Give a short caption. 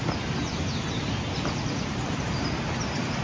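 Steady outdoor rushing noise with faint, high bird chirps scattered throughout and a few soft clicks.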